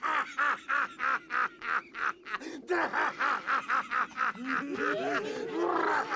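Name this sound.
laughter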